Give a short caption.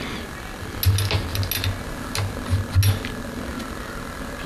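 A few faint, light clicks and taps of fingers and metal against the scope rings as lapping compound is spread inside them.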